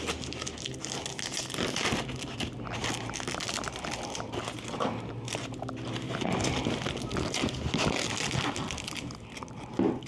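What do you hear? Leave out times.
Packing material being stripped off a new bicycle by hand: plastic wrap and foam crinkling and tearing in irregular bursts, with scattered sharp clicks and light knocks.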